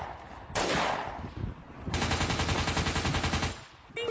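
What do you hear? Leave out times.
Gunshots: a few quick shots.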